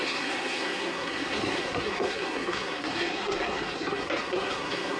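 Creamy onion pan sauce sizzling and bubbling as it reduces in a stainless steel skillet, stirred with a plastic spatula that scrapes and knocks against the pan a few times.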